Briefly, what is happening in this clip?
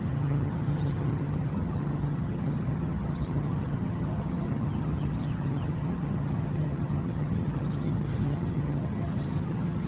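Outdoor ambience: a steady low rumble like distant traffic, with scattered short bird chirps over it.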